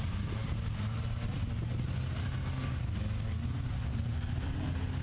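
Lifted pickup truck's engine revving hard while it churns through a mud bog, a loud, steady rumble whose pitch wavers up and down from about two and a half seconds in.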